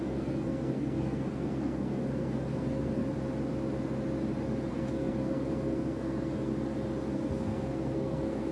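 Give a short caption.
Steady machinery hum that does not change, with a few constant low tones over a background rush.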